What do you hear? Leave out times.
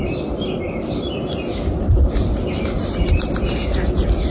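Clear glitter slime being squished and stretched by hand for ASMR, giving irregular small sticky clicks and pops with soft squelches.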